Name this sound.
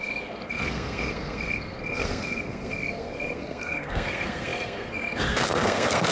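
cricket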